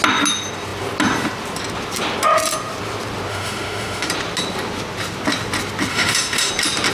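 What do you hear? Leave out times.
Steel parts of a bushing-press tool clinking as a cup-shaped mandrel and nut are fitted onto a threaded stud.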